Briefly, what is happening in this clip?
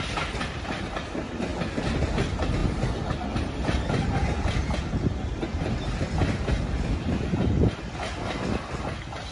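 A container freight train's flat wagons rolling past at close range: a steady rumble with the wheels clacking over the rail joints.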